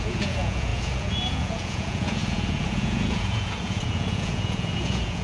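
Steady low rumble of busy street-side surroundings with faint background voices and a few light clicks.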